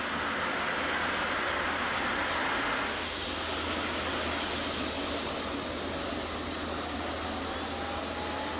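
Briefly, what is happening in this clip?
ADAC Eurocopter EC135 rescue helicopter starting up: its turbines spool up with a rising whine as the main rotor gains speed.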